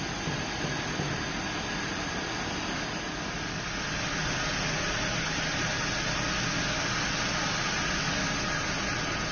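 Artificial rice extrusion line running: a steady, loud machine noise of motors and extruder with a low hum and a broad hiss. It grows louder and hissier about three and a half seconds in.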